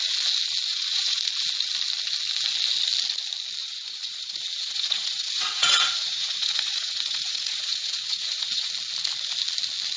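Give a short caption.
Okra pods frying in hot oil in an iron kadai.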